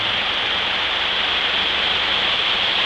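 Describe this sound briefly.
Water rushing and splashing around a vehicle's wheels as it drives slowly through a flooded creek crossing.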